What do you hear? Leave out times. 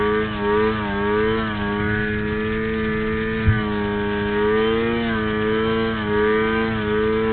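Arctic Cat M8 snowmobile's 800 cc two-stroke engine running, its pitch rising and falling with the throttle through the turns.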